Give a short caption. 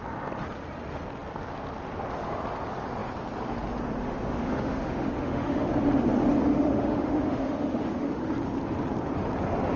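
Traffic noise on a snowy city street.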